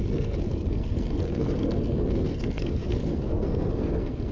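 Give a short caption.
Mountain bike descending a rough track: tyres rumbling over the ground and the bike rattling, with wind buffeting the microphone.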